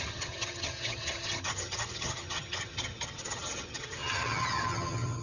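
Electric hand mixer beating a runny yogurt, sugar and oil batter in a glass bowl, its beaters ticking and scraping against the glass. About four seconds in, the clicking gives way to a steady low hum.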